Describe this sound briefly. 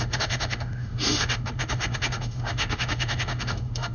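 A coin scratching the coating off a paper scratch-off lottery ticket in many quick back-and-forth strokes, with a steady low hum underneath.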